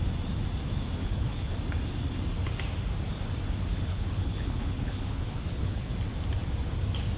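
Insects trilling in a steady, even, high-pitched drone over a low rumble, with a few faint ticks.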